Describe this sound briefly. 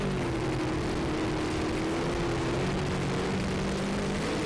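Dirt modified race car's V8 engine at racing speed, heard loud from inside the car, its pitch rising and falling with the throttle lap after lap over heavy wind and chassis noise.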